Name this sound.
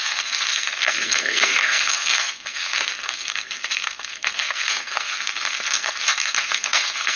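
packaging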